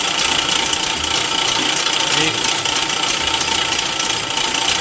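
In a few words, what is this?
lathe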